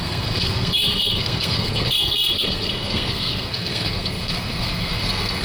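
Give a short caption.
Riding in a rickshaw through a busy market street: a steady low rumble of the ride and the traffic.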